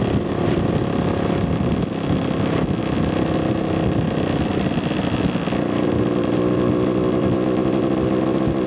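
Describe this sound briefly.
Scooter engine running at a steady cruising speed, under heavy wind rush and buffeting on a helmet-mounted microphone.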